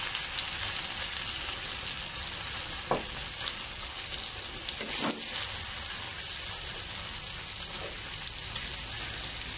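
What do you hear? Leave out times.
Chunks of meat sizzling steadily in a little oil in a nonstick frying pan, the braising liquid cooked off so the meat is now frying to brown. A spatula stirs the pieces and knocks against the pan a few times.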